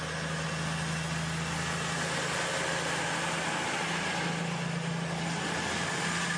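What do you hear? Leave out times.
East Midlands Trains Class 222 Meridian diesel multiple unit passing close by at speed.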